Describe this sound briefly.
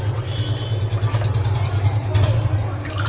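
Aam panna, a raw-mango drink, being poured from a jug into a glass tumbler, with a steady low hum underneath.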